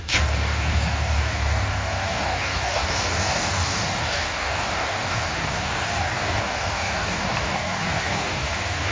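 Shallow, rocky river riffle: water running steadily over and around stones, a steady rushing hiss that comes in about half a second in after a couple of brief clicks.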